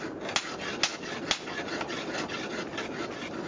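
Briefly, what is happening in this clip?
Steady rasping and rubbing.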